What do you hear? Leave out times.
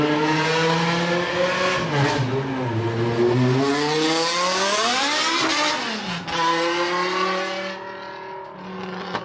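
BMW S85 5.0-litre V10 in a swapped BMW 1 Series, revving out.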